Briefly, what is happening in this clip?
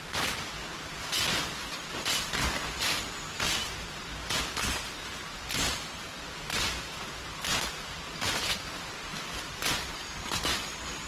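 Machetes chopping and slashing through undergrowth and brush.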